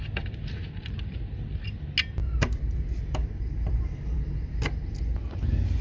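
Scattered small clicks and taps of steel needle-nose pliers against the plastic base of an old desk phone as its battery-compartment contacts are worked, with the housing handled. The sharpest click comes about one and a half seconds in, over a steady low background rumble.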